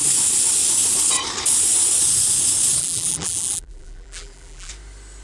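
Paint being sprayed onto a motorcycle fuel tank: a loud, steady hiss, broken briefly twice, that stops abruptly about two-thirds of the way through, leaving faint room noise with a low hum.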